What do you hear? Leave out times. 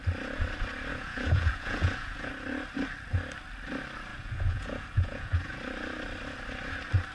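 Enduro motorcycle engine idling.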